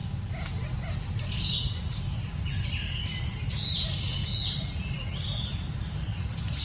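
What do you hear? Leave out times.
Birds chirping in many short, repeated high calls, over a thin steady high insect drone and a constant low rumble.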